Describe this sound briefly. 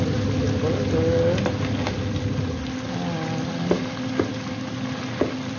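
Food deep-frying in a pan of hot oil, a steady sizzle.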